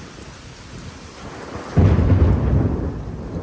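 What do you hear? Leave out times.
Heavy rain falling steadily.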